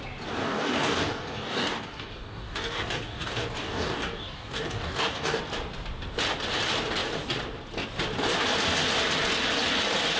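Metal roller shutter being hauled open by hand, its slats rattling and clattering as they roll up, with a steady loud stretch near the end before the sound dies away.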